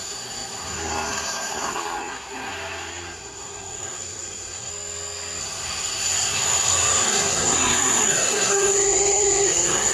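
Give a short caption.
Electric Align T-Rex 500 RC helicopter flying 3D aerobatics: a steady high motor and rotor whine.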